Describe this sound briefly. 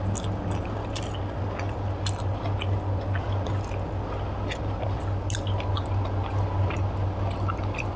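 Close-miked chewing of a hand-eaten mouthful of rice and fried okra, with many small, crisp mouth clicks scattered throughout. A steady low hum runs underneath.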